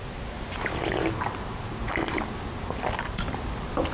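A wine taster sipping red wine, with soft slurping and mouth sounds about a second and two seconds in as the wine is drawn in and worked around the mouth. A light click near the end as the glass is set down on the table.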